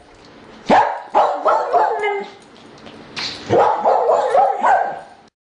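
A dog barking and yipping in short bursts, in several clusters, with the sound cutting off abruptly near the end.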